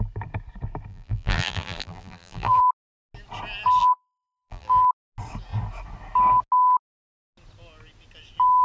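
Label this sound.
censor bleep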